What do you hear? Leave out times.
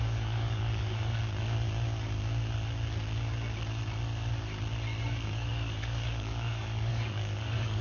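A fly buzzing.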